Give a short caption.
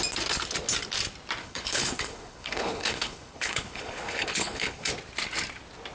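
Irregular clicking, tapping and scraping of small plastic and metal repair tools and pry cards being picked up, handled and put down on a work mat.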